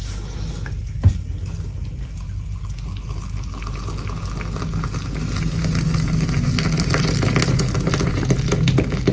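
Just-boiled water poured from a stovetop kettle through a mesh tea strainer onto loose-leaf tea in a mug: a faint steady splashing that grows louder about halfway in. A single click sounds about a second in.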